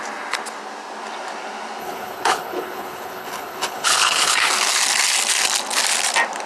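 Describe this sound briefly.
Plastic packaging crinkling and small plastic tripod parts clicking against a wooden table as they are unwrapped and handled.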